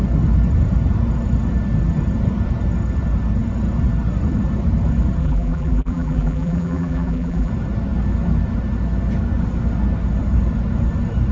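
Steady rumble of an electric train running along the track, heard from inside the leading car behind the driver's cab. There is a momentary dropout about halfway through.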